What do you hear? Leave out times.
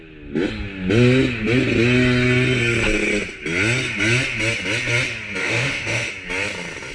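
Motorcycle engine revving up and down again and again.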